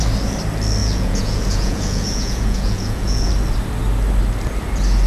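Edible-nest swiftlets giving short high chirps in quick repeated runs, over a steady low rumble.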